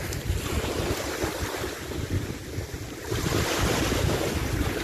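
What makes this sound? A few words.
waves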